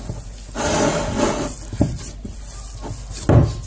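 Hands kneading semolina bread dough in a glass mixing bowl: a rubbing, squashing stretch about a second in, and two knocks at about two seconds and three and a half seconds, the later one the loudest.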